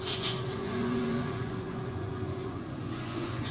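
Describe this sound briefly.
A steady low hum with a few light clicks and knocks, as a child's bicycle is handled: its handlebar and wheel parts being moved and set.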